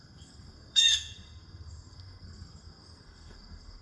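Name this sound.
blue jay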